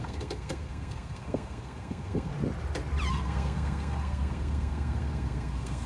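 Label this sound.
boat engine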